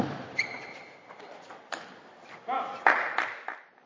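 Table tennis rally: the plastic ball clicking off rubber bats and the table several times, with squeaks of shoes on the court floor, ending in a brief loud vocal burst from a player about three seconds in as the point is won.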